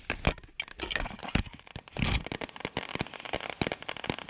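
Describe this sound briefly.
Fireworks display.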